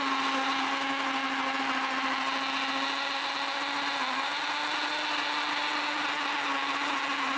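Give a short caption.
Countertop blender running steadily while it blends strawberries and a load of ice cubes into a shake.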